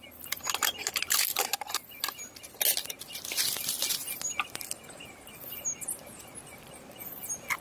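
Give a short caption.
Irregular clinks and knocks of dishes and utensils being handled at a meal, with faint repeated bird chirps behind them.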